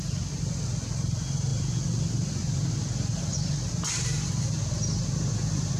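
Steady low outdoor rumble with a thin steady high hiss over it, and one brief sharp crackle about three and a half seconds in.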